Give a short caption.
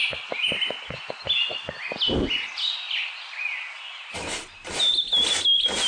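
A tiny straw broom sweeps dry leaves across sand in a quick, even run of scratchy strokes, while birds chirp.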